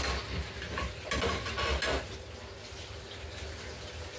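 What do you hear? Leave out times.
Dishes and cutlery clattering at a sink with water running.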